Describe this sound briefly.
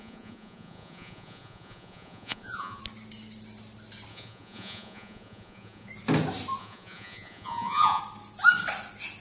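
Russian toy terrier whining and yelping, frantic to be let through a closed doorway.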